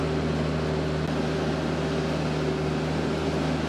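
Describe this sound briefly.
TYM T474 compact tractor's diesel engine running steadily at working throttle.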